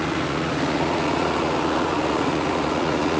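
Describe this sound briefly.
Piper Cub's engine and propeller running in a steady drone in cruise, heard from inside the cabin with wind rushing past the open side.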